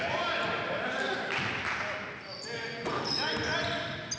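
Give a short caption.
Live basketball play in an echoing gym: the ball bouncing on the hardwood, several sharp thuds, and short high squeaks from sneakers on the floor, under players' voices.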